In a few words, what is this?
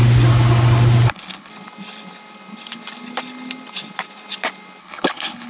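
room tone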